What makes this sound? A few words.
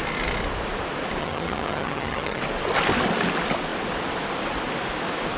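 river rapids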